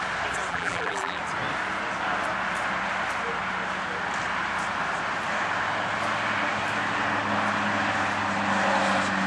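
Steady outdoor background hubbub; from about five and a half seconds in, a vehicle engine idling joins as a low, steady hum that grows slightly louder near the end.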